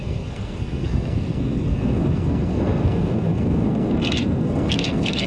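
Wind buffeting the camera's microphone during a tandem parachute descent and landing: a steady low rumble with no tune or voice in it.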